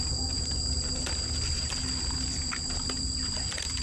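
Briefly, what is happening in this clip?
Scissors snipping twigs and stems: sharp, irregular clicks, a few of them louder, over a steady high-pitched insect drone.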